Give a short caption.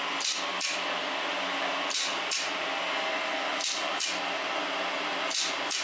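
Motor-room sound of a 1970s Express Lifts two-speed lift on a run down to the ground floor.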